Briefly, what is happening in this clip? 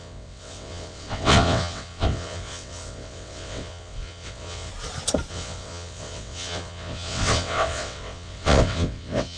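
Irregular thumps, knocks and rustles as folding foam mattress pads and bags are handled and shifted inside a minivan's cabin.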